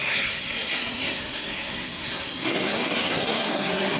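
Overhead poultry shackle conveyor line running, a steady mechanical noise with a short squeak near the start. About two and a half seconds in the sound jumps to a louder, steady machine noise with a faint hum.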